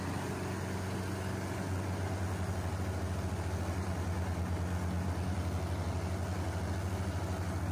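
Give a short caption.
Heavy diesel tractor engine running with a deep, steady drone.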